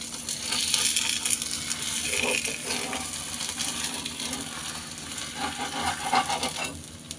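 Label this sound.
food frying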